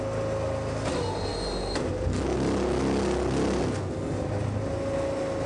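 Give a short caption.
Compressed earth block machine running under power: a steady engine drone with a low hum and a held tone.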